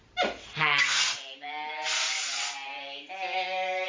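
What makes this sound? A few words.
helium tank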